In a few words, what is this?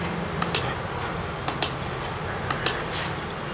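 computer mouse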